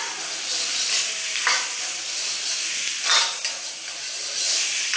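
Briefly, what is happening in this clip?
Stir-frying in a wok over a gas burner: food sizzling steadily while a metal ladle scrapes and knocks against the wok at irregular intervals.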